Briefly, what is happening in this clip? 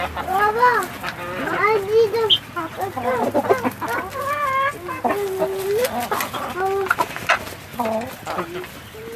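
Mixed flock of chickens and helmeted guineafowl feeding: scattered sharp clicks and short calls.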